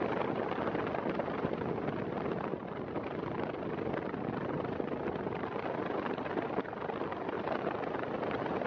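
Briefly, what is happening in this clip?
Arno Silence Force table fan running at its top speed: a steady rush of blown air with a faint steady hum in it.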